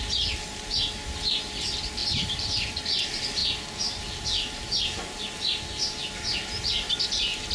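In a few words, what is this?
animal chirps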